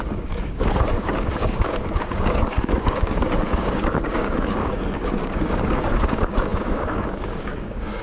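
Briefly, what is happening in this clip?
Mountain bike riding down a rough dirt trail, tyres and frame rattling with a constant run of small irregular knocks over roots and rocks.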